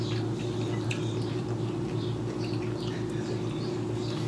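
Wet chewing and lip-smacking of someone eating grilled squid by hand: short, scattered clicky mouth sounds. A steady low hum runs underneath.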